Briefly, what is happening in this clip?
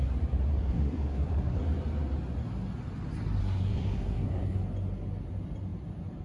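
Road traffic.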